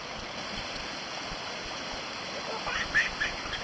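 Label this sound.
waterfall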